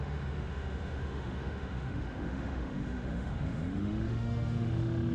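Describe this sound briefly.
Truck-mounted leaf vacuum running and sucking leaves through its large hose.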